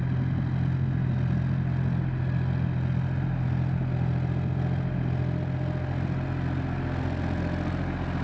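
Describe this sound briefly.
Farm tractor's diesel engine running steadily while pulling a trailer loaded with rice sacks through deep mud.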